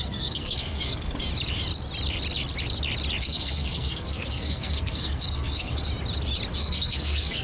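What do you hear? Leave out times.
Many birds chirping rapidly and continuously in a dense chorus, over a steady high-pitched tone and a low hum.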